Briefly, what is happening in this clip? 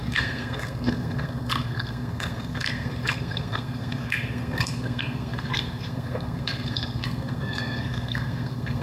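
Close-up eating sounds: lobster meat chewed with the mouth closed.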